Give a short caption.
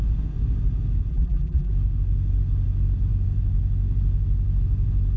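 Cessna 172P's four-cylinder Lycoming engine and propeller droning steadily in flight, heard inside the cockpit.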